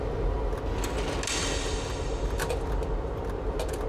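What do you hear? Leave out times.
Irregular sharp clicks and ticks over a steady low hum.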